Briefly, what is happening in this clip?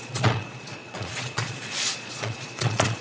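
Hands folding and pressing a paste-coated sheet flat on a bamboo cutting board.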